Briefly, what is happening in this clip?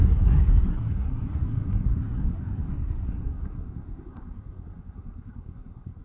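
2023 Honda SCL500's 471 cc parallel-twin engine.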